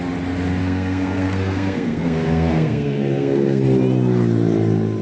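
A motor vehicle's engine running close by, its hum dropping in pitch as it grows loudest about four seconds in, then easing off.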